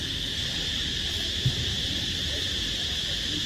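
Steady high-pitched drone of insects, unbroken throughout, over a low rumble, with one short thump a little under one and a half seconds in.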